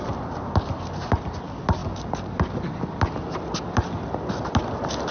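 A basketball being dribbled on a hard outdoor court: a string of sharp single bounces, roughly one every two-thirds of a second.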